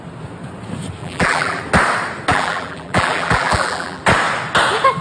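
A rapid, uneven run of about eight sharp pops over three and a half seconds, each trailing off in a short hiss: party poppers set off for a surprise birthday.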